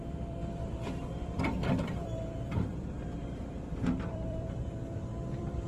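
JCB 3DX backhoe loader's diesel engine running steadily while it works soil into a tipper truck, with a few short clanks and thuds about a second and a half to two seconds in, near three seconds and about four seconds in.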